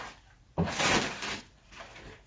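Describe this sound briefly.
Wrapping paper and a cardboard gift box being handled.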